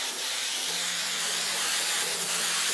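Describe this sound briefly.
Aerosol can of spray adhesive hissing in one long steady spray.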